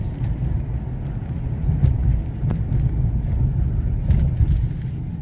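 Low rumble of a motor vehicle running, engine and road noise heavy in the bass.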